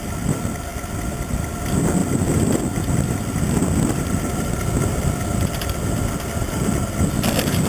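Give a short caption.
Wind buffeting and road rumble on the microphone of a handlebar-mounted camera on a road bicycle riding at speed, a loud, steady, fluttering low rumble.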